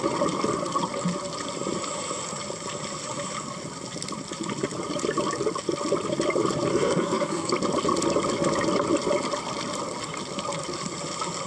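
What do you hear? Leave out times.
Underwater sound picked up by a camera in its housing: a steady wash of water noise that swells into louder bubbling now and then, typical of a scuba diver's exhaled bubbles, with a few sharp clicks.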